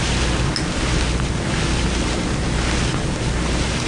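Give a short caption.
Steady low hum and hiss of background noise.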